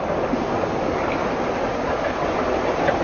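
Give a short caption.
Seawater washing around shore rocks at the water's edge, a steady rushing.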